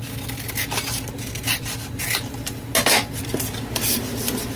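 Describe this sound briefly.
Paper and craft tools being handled at a work table: scattered light clicks, taps and paper rustles.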